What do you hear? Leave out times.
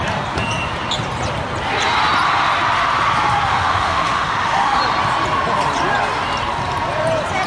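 Busy indoor volleyball hall: many voices and player calls, with the thuds of volleyballs being hit and bouncing on the courts, and short high referee whistles.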